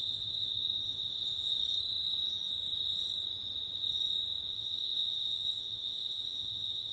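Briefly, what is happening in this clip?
Crickets trilling in a steady, high-pitched chorus.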